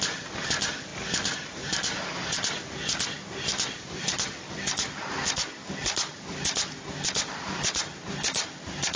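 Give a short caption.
A three-side-seal plastic pouch-making machine running at production speed, with a steady hum.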